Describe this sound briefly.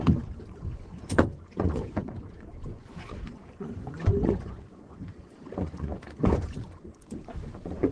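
Waves slapping irregularly against the hull of a small boat drifting on choppy sea, with wind buffeting the microphone.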